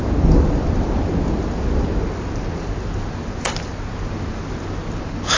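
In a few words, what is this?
rumble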